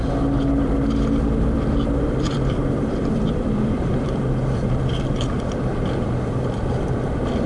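A vehicle engine idling steadily, a low hum with a pitched tone; the higher tones above it fade out about three and a half seconds in.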